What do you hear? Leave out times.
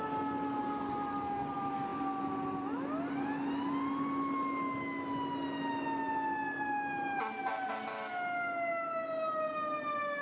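Fire engine siren wailing.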